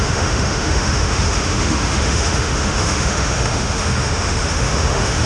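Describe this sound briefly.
Small stream running under snow and ice into a concrete culvert: a steady rushing of water.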